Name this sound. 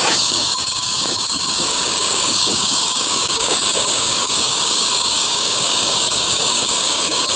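ghost box static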